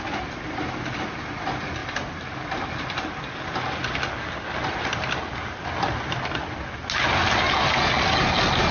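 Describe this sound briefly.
Motorized building-block toy train running on plastic track: the small electric motor whirs and the wheels roll, the whine wavering in pitch.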